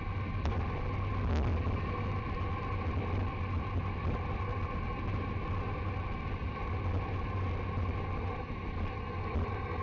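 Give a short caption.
Steady rush of wind and tyre rumble from a bike descending an asphalt mountain road at about 50 to 70 km/h, picked up by the action camera's microphone, with a few sharp clicks.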